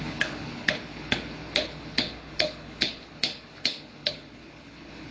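About nine sharp clicks, evenly spaced at a little more than two a second, stopping about four seconds in.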